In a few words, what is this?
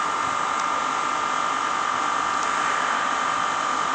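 siren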